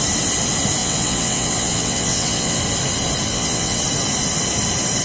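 Steady rushing of a river, with a constant high hiss above it.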